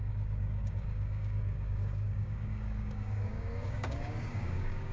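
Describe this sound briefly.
John Deere tractor's diesel engine droning steadily, heard from inside the cab while it pulls a disc harrow.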